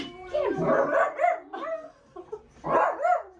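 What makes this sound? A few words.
dog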